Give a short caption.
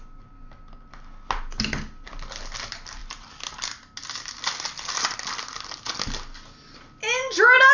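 Wrapper crinkling and tearing as a sealed box of trading cards is opened, with rustles and light knocks of cardboard and cards being handled in a series of short bursts.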